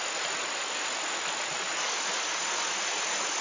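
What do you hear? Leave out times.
Stream water rushing over rocks.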